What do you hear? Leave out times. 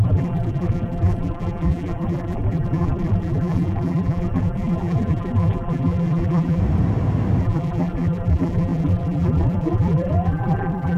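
Steady airliner cabin noise during descent: a constant rumble of engines and rushing air.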